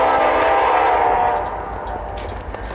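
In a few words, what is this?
train horn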